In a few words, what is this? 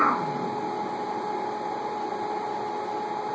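cat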